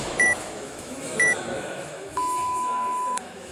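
Workout countdown timer beeping: two short high beeps a second apart, then one long lower beep lasting about a second that marks the start of the workout. Gym room noise runs underneath.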